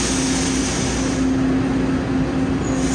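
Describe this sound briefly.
Taiwan Railway EMU900 electric multiple unit standing at the platform with its equipment running, giving a steady, slightly pulsing hum.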